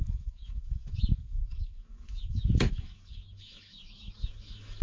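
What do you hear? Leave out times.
Metal-headed hand digging tool striking stony ground.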